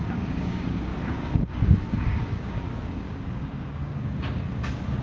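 Heavy excavators working, their diesel engines humming steadily. There is a loud low thump about two seconds in and a few sharp metallic clinks near the end.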